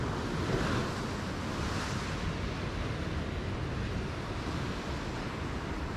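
Sea surf breaking against a rocky shore: a continuous rush of water, with a louder wave crash about a second in and another swell near two seconds.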